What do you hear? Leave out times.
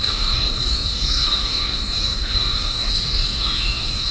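Forest ambience: a steady high-pitched insect drone.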